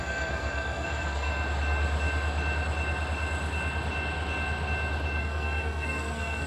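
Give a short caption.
Freight train rolling slowly through a tight curve, its wheels giving off a steady high-pitched flange squeal over a low rumble.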